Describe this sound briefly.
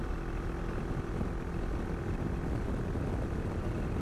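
AJP PR7's single-cylinder engine running steadily at cruising speed on the open road.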